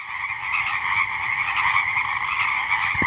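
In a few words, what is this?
frogs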